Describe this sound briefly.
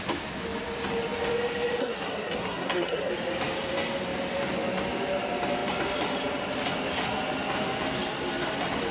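Kintetsu electric trains running through station trackwork. The traction motors whine in a slowly rising pitch as a train pulls away and gathers speed, over a steady rumble with the wheels clacking across rail joints and points.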